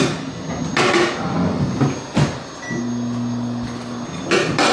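Microwave oven in use: knocks and clunks of its door and a dish, a short beep, then the oven running with a steady low hum for about a second before a loud clatter near the end.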